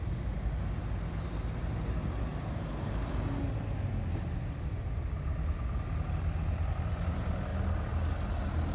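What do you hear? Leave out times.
Farm tractors' diesel engines running as a procession of tractors drives past one after another on a wet road, the engine pitch rising and falling as each one passes.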